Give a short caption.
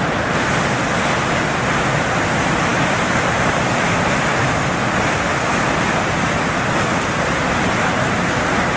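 Waterfall plunging into its pool: a steady, even rushing of falling water.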